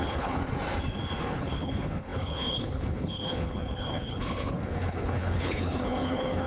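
New Jersey Transit commuter train coaches rolling past close by: a continuous rumble of wheels on rail, with short high-pitched wheel squeals recurring several times.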